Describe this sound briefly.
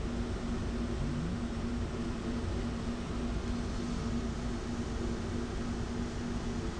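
Steady hum of shipboard machinery, with a few steady low tones.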